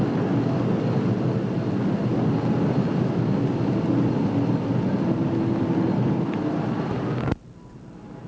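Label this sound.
telephone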